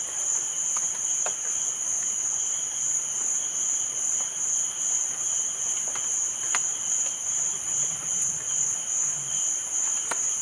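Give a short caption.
Steady insect chorus: one high continuous trill with a lower, pulsing chirp under it, and a few faint scattered clicks.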